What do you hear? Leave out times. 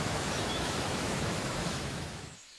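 Rain with thunder.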